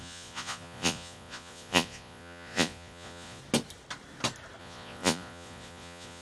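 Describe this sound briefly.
Large knife chopping pieces of buffalo meat against a wooden block: about a dozen sharp knocks, unevenly spaced.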